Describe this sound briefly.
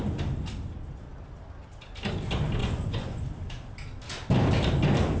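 Hand banging on a large sheet-metal gate, the gate rattling loudly in its frame in several bouts of rapid knocks with short pauses between.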